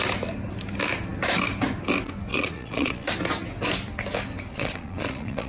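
A person biting into and chewing a thin, crisp melinjo (emping) chip: a steady run of short crunches, about three a second.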